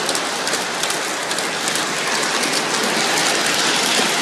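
Lionel O-gauge M-7 commuter cars rolling along the track: a steady, fine, rapid clatter of metal wheels on the rails with the hum of the powered car's motor.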